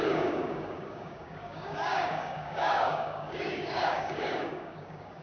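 Huge stadium football crowd shouting in unison: one long shout near the start, then three shorter shouts about a second apart.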